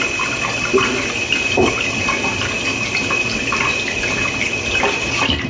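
A kitchen faucet runs steadily into a stainless steel sink, with a thin steady whistle, and is shut off near the end. There are a few light knocks in the sink.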